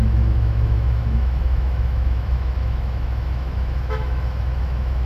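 Street traffic running as a steady low rumble, with one short car horn toot about four seconds in.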